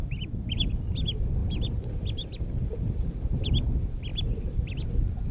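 Ducklings peeping: many short, high chirps in quick clusters with brief pauses, over a steady low rumble.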